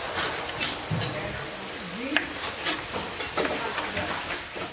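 Steady hissing background noise of a busy fish-cutting counter, with scattered sharp clicks and knocks of knives and fish handling on the board.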